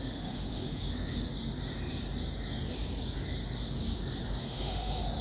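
An insect trilling steadily at a high, even pitch over faint background hiss.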